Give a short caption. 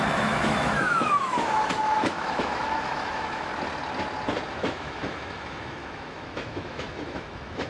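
A train approaching and passing.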